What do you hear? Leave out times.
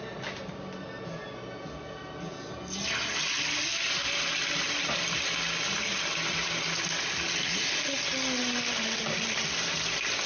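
Chicken fillets sizzling in hot oil in a frying pan.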